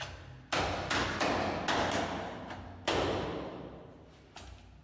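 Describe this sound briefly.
Sharp knocks as a large ceramic wall tile is struck by hand to bed it into the notched tile adhesive.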